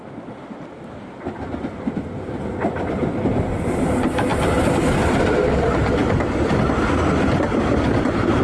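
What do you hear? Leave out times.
Bure Valley Railway No. 9 Mark Timothy, a 15-inch gauge steam locomotive, passing close with its train of coaches.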